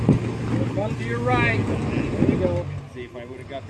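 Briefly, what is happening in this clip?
Lexus LX450's 4.5-litre inline-six running low and steady as the truck crawls down a rock ledge.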